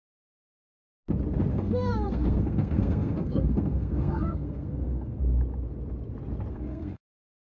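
Engine and road rumble inside a 4x4's cabin while driving, cutting in suddenly about a second in and cutting off near the end. A child's high voice calls out, rising and falling, about one and a half seconds in, and voices come up again around the middle.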